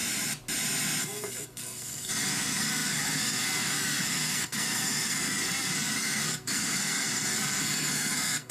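Demodulated FM audio from a software-defined radio receiver tuned to a pirate uplink on a UHF military satellite: a steady radio hiss, cut by brief audio dropouts about five times.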